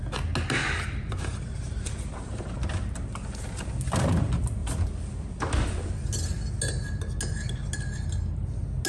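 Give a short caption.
Coffee being made by hand: a mug and spoon clinking, knocks of fridge and cupboard doors, and hot water poured from an electric kettle into a mug, over a steady low hum.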